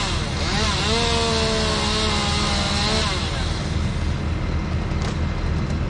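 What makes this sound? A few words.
chainsaw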